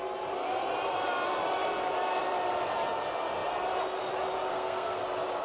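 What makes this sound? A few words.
crowd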